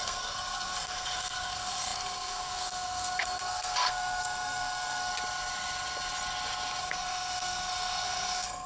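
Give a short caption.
Sped-up workshop sounds of a wooden model being assembled.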